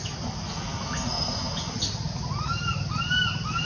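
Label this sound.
ambience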